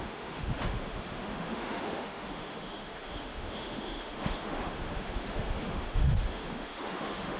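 Wind and small sea waves washing against rocks, with wind rumbling on the microphone and a low thump about six seconds in.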